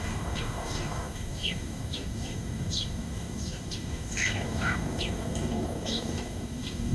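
Eurasian tree sparrow chirping: a stream of short, quick chirps, with a few lower curling notes about four seconds in, over a low rumble of wind.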